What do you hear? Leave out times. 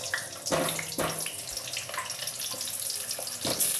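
Potatoes sizzling in hot oil in a steel kadai, a steady hiss. A few knocks as more potato pieces drop in and the spatula strikes the pan.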